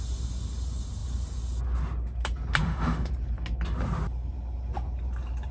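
A bottle of sparkling makgeolli being uncapped, its gas hissing out steadily and stopping about two seconds in. Then come sharp clicks and the makgeolli being poured into a stainless steel tumbler.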